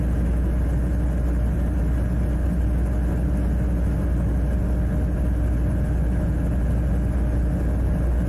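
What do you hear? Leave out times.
Helicopter engine and rotors running, heard from inside the cabin as a loud, unchanging drone with several constant tones.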